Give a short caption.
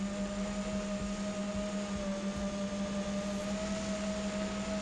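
Small quadcopter drone's motors whining in flight: one steady tone that wavers slightly in pitch, over a constant low buzz.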